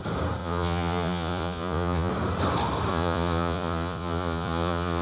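Two Boring Company Not-A-Flamethrower propane torches firing at once, with a steady loud hiss of burning propane jets.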